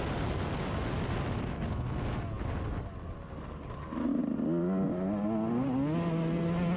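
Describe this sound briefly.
Yamaha YZ144 two-stroke dirt bike engine running hard, its pitch climbing again and again as the rider accelerates through the gears, with short drops when the throttle is closed.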